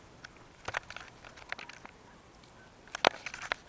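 Handling noise of a camera held close: scattered clicks and knocks as it is gripped and moved, the loudest about three seconds in.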